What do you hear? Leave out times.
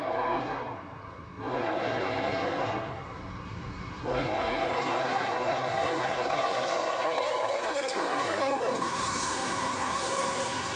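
Norfolk Southern freight train's multi-chime air horn sounding a chord in blasts.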